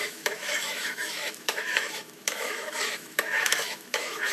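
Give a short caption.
Malai (milk cream) bubbling and sizzling in a metal pan as it cooks down and gives up its ghee, with a spoon scraping and stirring through it in irregular strokes.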